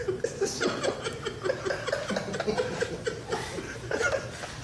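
Soft, broken chuckling and laughter, mixed with small irregular clicks and taps.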